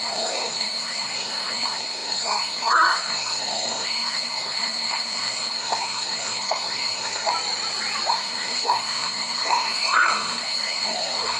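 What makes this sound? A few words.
nightjar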